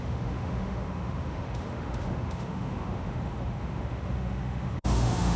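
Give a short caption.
Low, steady rumble of road traffic.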